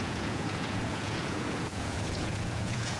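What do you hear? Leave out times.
Steady outdoor background noise with a low rumble and scattered faint crackles.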